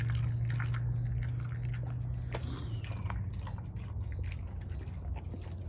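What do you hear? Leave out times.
A Doberman chewing raw squirrel, with irregular crunching and clicking bites. A steady low hum runs underneath.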